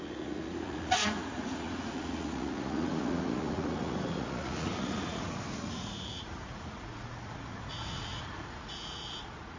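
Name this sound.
fire alarm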